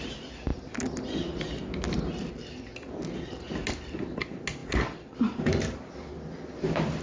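Scattered light clicks and knocks from handling a honey extractor and the frames loaded in it, the sharpest knock about five seconds in; the extractor is not yet spinning.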